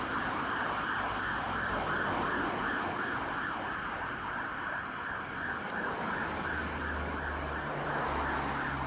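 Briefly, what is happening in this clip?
Ambulance sirens.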